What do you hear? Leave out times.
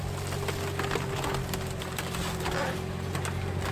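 A Centurion tank's Rolls-Royce Meteor V12 engine runs under load as the tank climbs over a car. Many sharp cracks and crunches come from the car's body being crushed.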